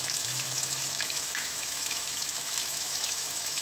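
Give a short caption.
Flour-coated shrimp frying in hot oil in a pan, a steady sizzle dotted with fine crackling and a few sharper pops or clicks as the pieces are turned with wooden chopsticks.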